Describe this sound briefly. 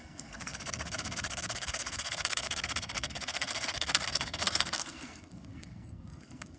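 Steel striker scraped rapidly along a ferrocerium rod to throw sparks onto cotton tinder.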